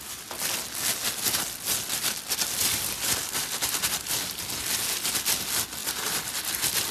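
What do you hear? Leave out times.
Food frying in hot oil in a pan.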